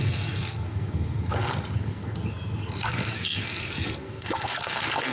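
Fishing reel cranked in two short spells of reeling, then a hooked crappie thrashing and splashing at the surface beside the kayak near the end.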